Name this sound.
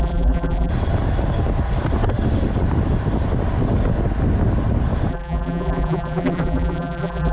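wind noise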